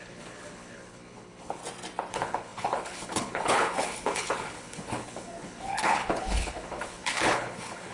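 Cardboard packaging being handled as a large shipping box is unpacked: inserts and flaps scraping, rustling and knocking against each other, with a few sharper knocks and a dull thump about six and a half seconds in.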